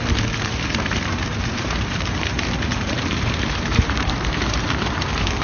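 Dry grass and brush fire burning, a dense steady crackle of many small pops over a low rumble, with one sharper pop about three and a half seconds in.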